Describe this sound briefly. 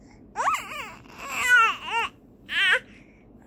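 Four-month-old baby fussing while pushing up on his tummy.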